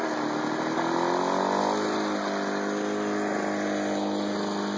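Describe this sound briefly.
Lawn-Boy lawn mower engine being started: a string of irregular knocks and rattles.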